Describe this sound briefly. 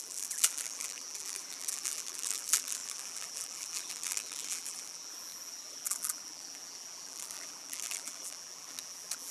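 Steady high-pitched drone of insects chirring, with scattered close clicks and crinkles of handling and eating.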